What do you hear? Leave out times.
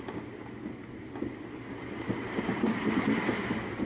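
Cat exercise wheel spinning under a running Maine Coon.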